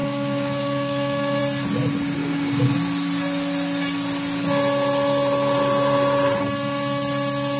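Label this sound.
CNC router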